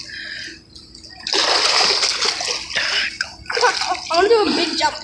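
Swimming-pool water splashing and sloshing as people move through it, loudest in a burst about one and a half seconds in that lasts about a second, with voices speaking briefly near the end.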